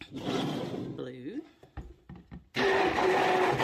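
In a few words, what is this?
stick blender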